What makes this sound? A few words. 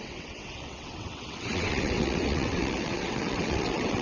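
surf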